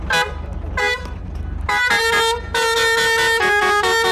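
Truck air horn sounding two short toots, then a long loud blast of several notes at once that steps down in pitch and back up again near the end.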